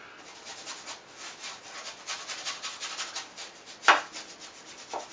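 A bristle brush scrubbing transparent red oxide oil paint onto a painting panel in quick back-and-forth strokes, blocking in a dark shadow area. There is a sharp tap about four seconds in.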